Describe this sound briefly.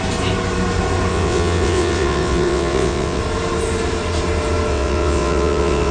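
Class 422 electric multiple unit running, its Bombardier MITRAC IGBT traction inverter and motors giving several thin whining tones that slide slowly in pitch over a steady low rolling rumble.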